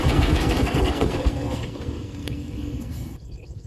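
Golf cart driving, its motor and body giving a steady fast rattle and rumble that dies down about halfway through.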